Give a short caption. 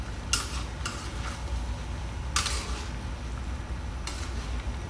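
A metal spatula scraping and clinking against a wok while stirring chunks of stingray, in irregular strokes.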